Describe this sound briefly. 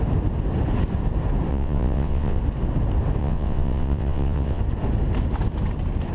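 Wind noise on the camera microphone during a mountain bike ride down dirt singletrack, with the bike rolling over the trail.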